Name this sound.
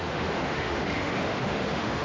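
waterfall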